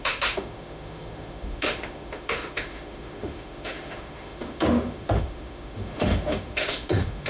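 Scattered metallic clicks and knocks of .338 Lapua brass cases being handled at a single-stage reloading press: the case is set into the shell holder, run up into the neck-sizing die and taken out. The loudest knocks come in the second half.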